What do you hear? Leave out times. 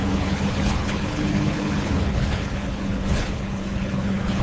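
Alexander Dennis Enviro 300 bus on a MAN chassis under way, heard from on board: the diesel engine and its cooling fan run with a steady drone and a fainter higher whine that rises and falls.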